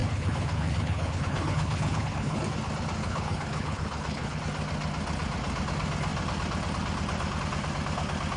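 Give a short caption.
Single-cylinder diesel engine of a công nông farm dump truck running steadily while the bed tips up to dump its load of sand.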